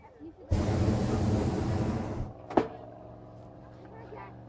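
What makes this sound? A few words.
balloon burner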